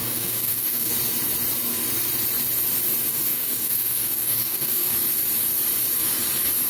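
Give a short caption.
Oxy-fuel cutting torch hissing steadily as its jet cuts through steel.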